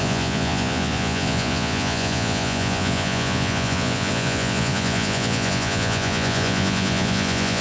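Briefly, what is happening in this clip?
Motorcycle engine idling steadily at an even pitch and level, with no revving.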